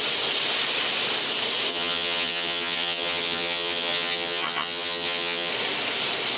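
Battered shellcracker fillets deep-frying in hot oil in a wok: a steady sizzle. Two light clicks of metal tongs come about two-thirds of the way through.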